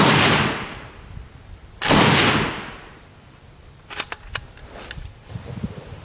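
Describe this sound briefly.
Bren gun and Browning Automatic Rifle firing at a range target.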